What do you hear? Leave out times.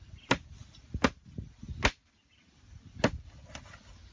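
Large knife chopping a plucked chicken into pieces on a wooden cutting board: five sharp chops, unevenly spaced.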